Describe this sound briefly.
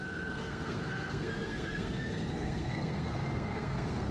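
Air Canada Cargo Boeing 767-300 freighter's two jet engines spooling up for takeoff.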